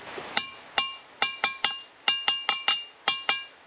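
A hanging metal bell struck about a dozen times in quick, uneven groups, each strike ringing on with several clear metallic tones. It is rung at a gate to call the owners.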